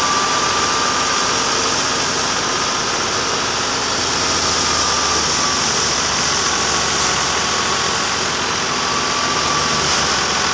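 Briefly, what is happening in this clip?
Tractor-driven threshing machine running steadily: a constant loud drone of the tractor engine and the spinning thresher drum, with a thin high whine that drifts slightly up and down in pitch.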